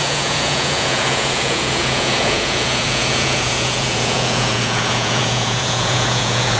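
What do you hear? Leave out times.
Douglas DC-3's twin radial piston engines and propellers droning steadily as it flies low past on its landing approach.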